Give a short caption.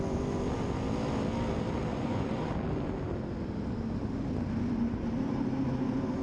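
Super Late Model dirt race car's V8 engine heard from inside the cockpit, running at low speed with its pitch gently rising and falling as the throttle comes on and off.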